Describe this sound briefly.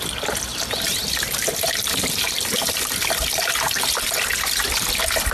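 Water trickling from a hose into a plastic basin and splashing as vegetables are washed in it by hand, with many small irregular splashes over a steady trickle.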